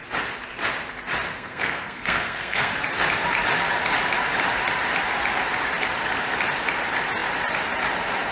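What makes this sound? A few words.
audience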